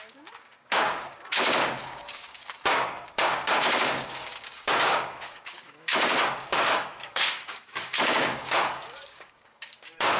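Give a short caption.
M249 Squad Automatic Weapon firing fully automatic 5.56 mm rounds in a series of short bursts of a few shots each, with brief pauses between bursts. Each shot rings out with a heavy echo off the walls of the indoor range.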